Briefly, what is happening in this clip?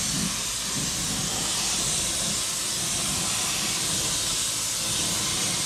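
Gravity-feed paint spray gun hissing steadily as it sprays a car's engine bay.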